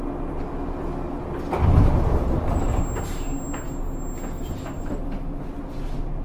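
Air-operated sliding doors of a JR 103-series commuter car closing at a station stop, with a heavy thump about two seconds in. Scattered clicks and air noise follow over the low hum of the standing train.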